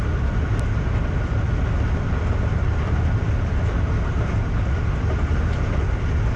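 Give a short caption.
Tugboat's diesel engines working under power, a loud steady low rumble with a faint steady whine above it, as the propellers throw wash astern.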